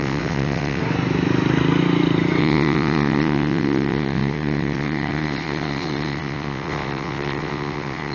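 A passing motor vehicle's engine on the road, growing louder over the first couple of seconds and then fading away.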